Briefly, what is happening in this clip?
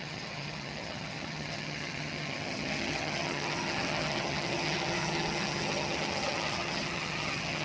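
Steady rain with tyres hissing on a wet road, and traffic passing.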